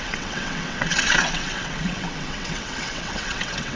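Seawater lapping and sloshing against a sea kayak's hull as it moves through choppy water, with a brief louder splash about a second in.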